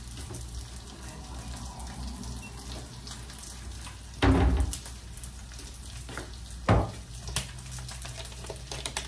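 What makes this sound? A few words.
kitchen items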